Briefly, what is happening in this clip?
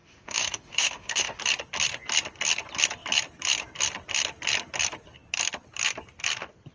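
Socket ratchet wrench clicking as it turns the bolts of a JCB 3DX transmission charge pump.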